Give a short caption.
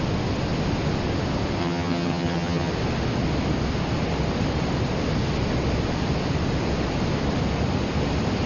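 The Weissbach mountain stream rushing and cascading through a narrow limestone gorge.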